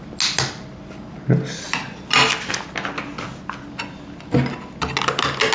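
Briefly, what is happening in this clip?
Plastic LEGO bricks and plates clicking and clattering as they are handled and pressed together: irregular sharp clicks coming in clusters, with short quiet gaps between.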